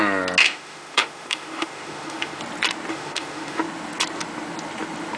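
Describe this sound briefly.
A hand masher pounding cut strawberries and white peaches in a glass jar: irregular knocks and squishes, with sharper taps where it strikes the glass.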